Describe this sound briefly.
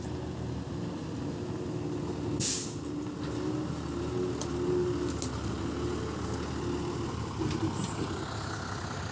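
Heavy diesel earthmoving machinery at work: an excavator working with a dump truck. A steady engine note runs throughout.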